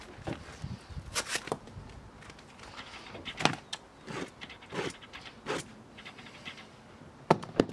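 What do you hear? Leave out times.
Box cutter slashed again and again across a cotton hoodie on a table, each stroke a short scraping rip as the blade cuts the outer fabric down to the Kevlar lining. There are about a dozen strokes.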